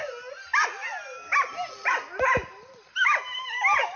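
Dogs whining and yipping in short high-pitched calls that rise and fall, about two a second, eager to be taken out for a walk.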